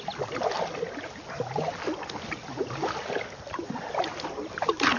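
Canoe being paddled on calm water: soft paddle strokes with water trickling and gurgling off the blade and along the solo canoe's hull.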